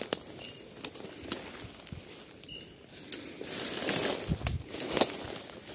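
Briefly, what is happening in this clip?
Footsteps pushing through dense undergrowth: leaves and twigs rustle and crackle in irregular bursts, with a few sharp snaps of twigs.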